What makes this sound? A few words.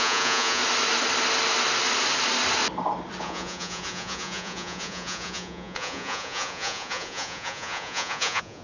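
wet vacuum cleaner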